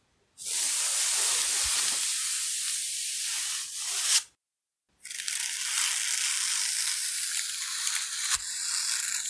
Sound effects > Other
Feather - Rustle
Feather stroked on a soft textile surface * No background noise. * No reverb nor echo. * Clean sound, close range. Recorded with Iphone or Thomann micro t.bone SC 420.
tear, feather, bird, rip, scratch, soft, cloth, rustle, plume, tearing, textile, clothes, clothing, touch, feathers, moving, movement, stroke, ripping, shirt, paper, birds, caress, fabric, rustling